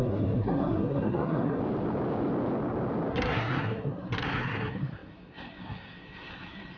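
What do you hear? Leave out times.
Salvos from a frigate's Limbo anti-submarine mortar.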